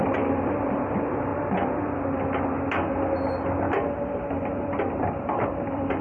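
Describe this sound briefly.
Hyundai crawler excavator's diesel engine running at a steady drone with a held tone, while its bucket scrapes and presses down loose earth and rocks, giving scattered clunks and knocks as it levels and compacts the ground.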